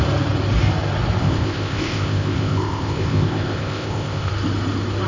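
Steady low mechanical hum with a faint even background noise and no shuttle strikes.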